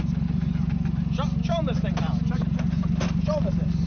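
Engine idling with a steady low drone that runs through the whole stretch, with faint voices in the background.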